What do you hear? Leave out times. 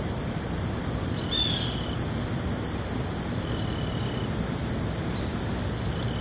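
Steady, high-pitched insect chorus.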